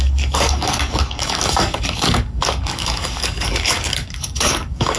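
Scattered light clicks and taps of cardboard game components and a paper booklet being handled on a wooden tabletop, with a couple of louder taps about two seconds in and near the end.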